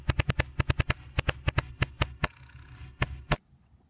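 Full-auto pellet gun firing rapid strings of sharp shots, about six to eight a second, over a steady low hum, with two last single shots before it stops suddenly a little under three and a half seconds in.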